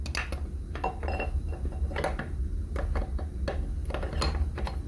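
Scattered metal clinks and knocks as a K20Z3 intermediate shaft is handled and fitted to a Honda K-series engine block. The sharpest knocks come near the end.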